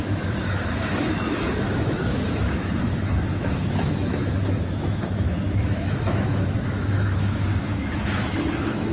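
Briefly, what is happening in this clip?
Norfolk Southern intermodal freight train of double-stack container well cars rolling past: steady rumble of steel wheels on rail with clicking over rail joints and faint, intermittent high wheel squeal.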